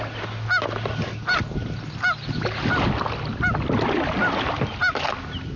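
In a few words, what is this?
goose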